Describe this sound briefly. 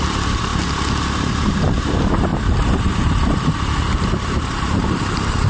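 Motorcycle riding along a dirt road: the engine runs under a steady, loud rush of wind over the microphone.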